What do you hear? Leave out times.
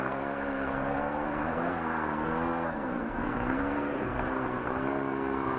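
MRF 140 RC pit bike's 140 cc single-cylinder four-stroke engine running under load on a rough trail.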